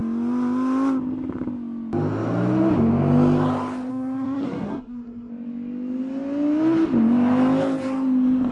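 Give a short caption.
Audi R8's 5.2-litre V10 at full throttle, revving up in several runs with quick upshifts, the pitch dropping at each shift and between runs.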